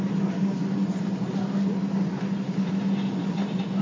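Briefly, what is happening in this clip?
R142 subway car running at speed on elevated track, heard from inside the car: a steady rumble of wheels on rail with a constant hum.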